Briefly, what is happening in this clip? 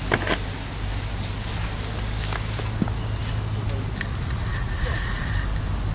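Outdoor ambience with a steady low rumble.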